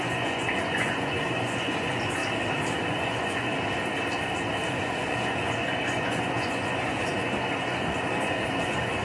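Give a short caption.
Water running steadily into a bathtub, an even rushing hiss.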